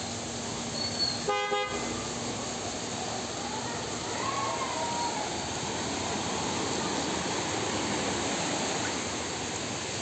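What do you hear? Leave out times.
Heavy rain hissing steadily over a flooded street.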